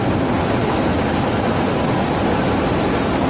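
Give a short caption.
Small waterfall pouring over a rock ledge into a pool: a steady rush of falling water.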